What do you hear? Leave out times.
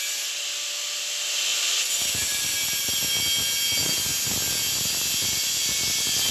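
Angle grinder with an abrasive disc working metal: a continuous high-pitched grinding hiss, with the motor's whine sagging and recovering in pitch several times as the disc is pressed into the work.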